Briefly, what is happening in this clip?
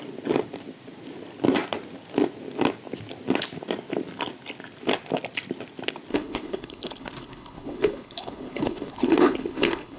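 Close-miked chewing of a mouthful of clay: a steady run of irregular crunches and clicks, some louder crunches standing out.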